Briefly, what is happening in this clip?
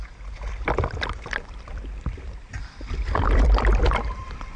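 Sea water sloshing and splashing against a camera housing bobbing at the waterline.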